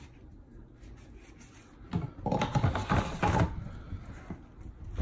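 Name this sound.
towel rubbing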